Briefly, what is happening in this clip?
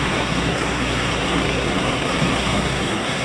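Woodland Mills HM122 portable bandsaw sawmill cutting a log: its small gasoline engine runs steadily under load while the band blade saws through the wood.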